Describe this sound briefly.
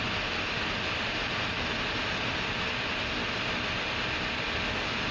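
Steady, even background hiss of room tone with a faint constant hum, with no other sounds.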